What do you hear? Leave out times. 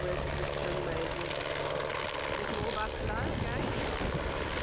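Helicopter in flight, its rotor and engine running steadily and loudly.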